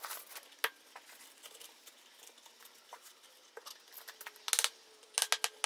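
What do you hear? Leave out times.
Hand handling noise on a taped glue-up of wooden staves: scattered light clicks, taps and rustles as bands are wrapped around the box and pressed down.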